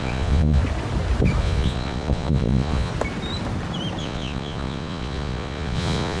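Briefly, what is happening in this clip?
Small birds chirping and twittering in short high calls.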